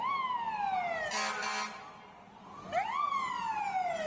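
Emergency vehicle siren wailing: each cycle rises quickly, then falls more slowly, repeating about every three seconds. A brief harsh blast cuts in about one and a half seconds in.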